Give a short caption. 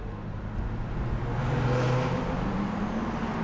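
BMW 440i's turbocharged B58 inline-six running under way, heard from inside the car.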